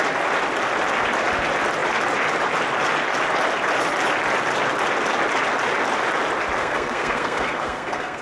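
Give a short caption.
Audience applauding.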